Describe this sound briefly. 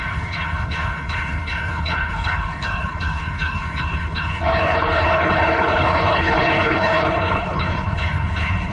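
Canadian Pacific diesel locomotive horn sounding two long blasts.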